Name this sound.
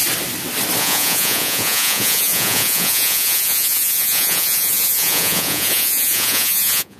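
pressure washer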